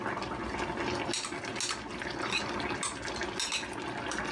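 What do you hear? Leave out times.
Metal spoon clinking against a small glass bowl as sauce is stirred, in quick runs of clinks, over the steady sound of a fish stew simmering in the pan.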